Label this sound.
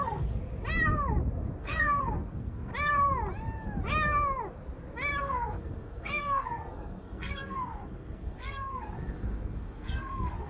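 kitten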